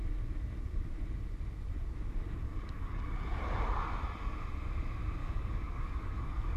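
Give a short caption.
Wind rushing over the microphone of a camera on a loaded touring bicycle coasting fast downhill, a steady low rumble mixed with tyre noise on the asphalt.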